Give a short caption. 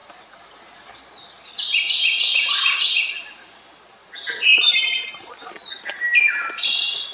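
Songbirds singing in woodland.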